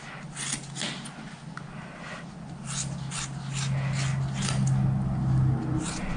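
Small grooming scissors snipping through angora rabbit wool: about a dozen soft, irregularly spaced snips.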